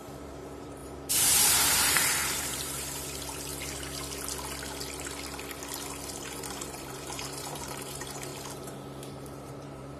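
Water poured into an empty stainless-steel kadai, beginning with a loud splash on the bare metal about half a second in, then settling into a steady, softer pour as the pan fills and tapering off near the end. A steady hum from the induction cooktop runs underneath.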